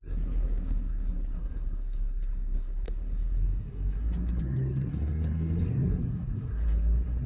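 Motor vehicle driving: a steady low engine and road rumble, with light clicks and rattles over it and an engine hum coming up from about four and a half seconds in.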